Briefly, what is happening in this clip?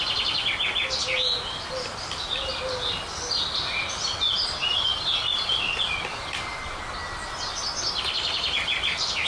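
Wild songbirds singing and calling in overlapping bursts of high, rapid phrases over steady background noise, with a faint low repeated call underneath at times.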